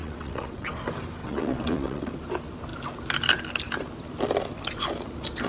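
Crunching and chewing of Takis rolled tortilla chips, with a cluster of louder, crisp crunches a little past halfway.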